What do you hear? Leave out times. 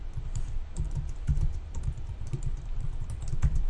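Typing on a computer keyboard: a run of quick, irregular keystrokes.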